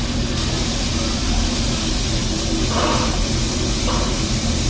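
Narrow-gauge steam locomotive Walter E. Disney standing with steam hissing steadily.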